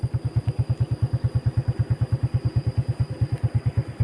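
Yamaha Vega motorcycle's single-cylinder four-stroke engine running at low revs, an even pulse of about ten beats a second.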